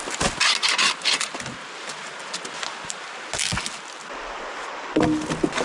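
Wooden poles knocking and clattering against one another as they are handled and laid onto a shelter frame, with the loudest knock about four and a half seconds in.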